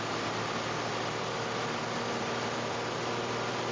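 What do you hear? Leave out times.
A single-engine light plane's engine and propeller running steadily in flight, heard from inside the cabin as a loud, unchanging drone with a strong low hum.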